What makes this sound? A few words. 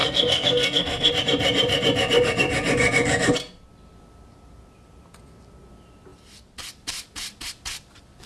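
metal filing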